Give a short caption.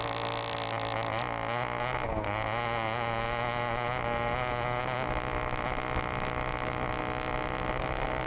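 Yamaha RX 180 two-stroke single-cylinder engine of a cross kart buggy at racing pace. It revs up and falls away again and again as the driver works the throttle through gears and corners.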